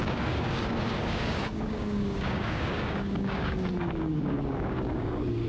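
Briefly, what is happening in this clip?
Kawasaki ZX-6R 636 inline-four engine heard from onboard as the bike slows off the track.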